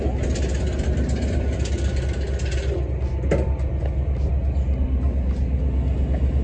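Steady low mechanical hum, with one sharp knock about three seconds in as the Royal 550 soda vending machine's door is pushed shut.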